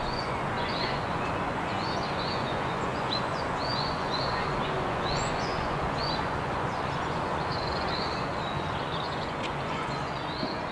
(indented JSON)
{
  "title": "Botanic Gardens",
  "date": "2020-03-27 17:00:00",
  "description": "The gentle and soothing paradise of Belfast seemed unchanged, while there would more people on a Friday afternoon. Nature always stood above any of the sounds us humans would generate in this magnificent playground.",
  "latitude": "54.58",
  "longitude": "-5.93",
  "altitude": "17",
  "timezone": "Europe/London"
}